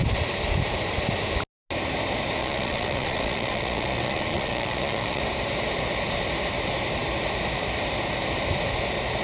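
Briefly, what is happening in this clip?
Steady, hissing jet aircraft noise heard from a distance at an airport.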